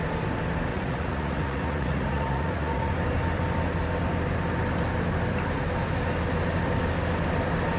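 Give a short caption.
Diesel engines of a two-car KiHa 40 railcar set running as the train pulls slowly away through the depot: a steady low drone with a faint, even whine above it.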